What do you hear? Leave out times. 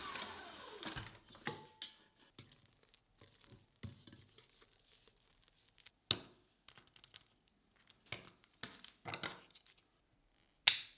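Scattered clicks, taps and knocks of kitchen items being handled.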